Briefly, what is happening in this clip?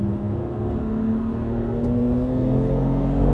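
Car engine heard from inside the cabin while driving at speed on a race track, repeatedly revving up in pitch under acceleration and dropping back, over steady road and tyre noise.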